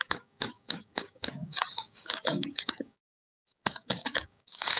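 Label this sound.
candy wrapper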